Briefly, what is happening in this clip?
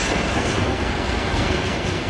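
Freight wagons rolling past close by in a long train, a steady loud rumble with the wheels clattering over the rail joints.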